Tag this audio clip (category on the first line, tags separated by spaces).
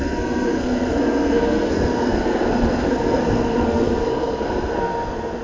Soundscapes > Urban
city traffic tram trolley urban